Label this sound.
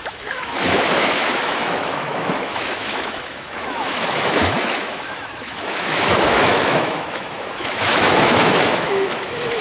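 waves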